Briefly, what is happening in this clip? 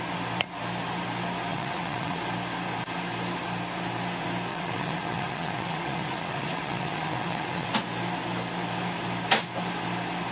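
Fans, dehumidifiers and air conditioning of a shipping-container hydroponic farm running together: a steady loud whir over a low electrical hum. A few short clicks sound now and then.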